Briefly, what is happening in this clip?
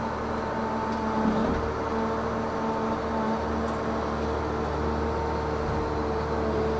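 Tigercat 1075B forwarder's diesel engine and hydraulic crane running steadily, heard from inside the cab.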